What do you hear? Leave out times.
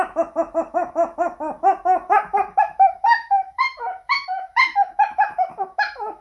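German Spitz dog giving a monkey-like howl.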